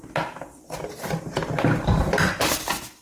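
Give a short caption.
Hard plastic toy playset pieces being handled and fitted together.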